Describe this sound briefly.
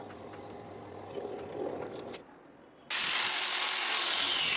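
A power tool's spinning sanding disc abrading the wooden handle scales of a meat cleaver: a loud, harsh hiss.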